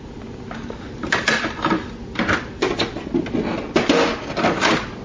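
Plastic front door and cartridge access door of an HP DeskJet Plus 4100 printer being opened by hand: a run of sharp plastic clicks and knocks, loudest about four seconds in.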